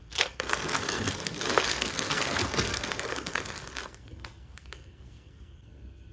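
Foil and plastic snack packaging crinkling for about three seconds as it is handled and pushed into place in a woven basket, after a light knock, with a few faint taps near the end.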